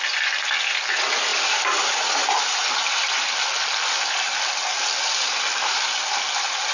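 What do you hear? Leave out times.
Meat frying in a saucepan, sizzling steadily while a wooden spatula stirs and scrapes it, with many sharp clicks and scrapes.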